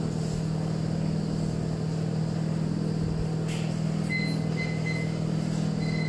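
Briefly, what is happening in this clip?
Portable stove running steadily under a double boiler of water, a low even hum or rumble while marshmallows and butter melt in the bowl above.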